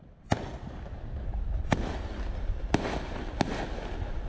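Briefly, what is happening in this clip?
Distant aerial fireworks going off.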